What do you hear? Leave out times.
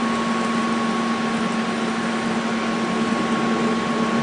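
Lincoln TIG200 Squarewave TIG welding arc burning continuously while silicon bronze is built up on cast metal: a steady buzzing hum with a faint high tone and hiss, and a few faint ticks.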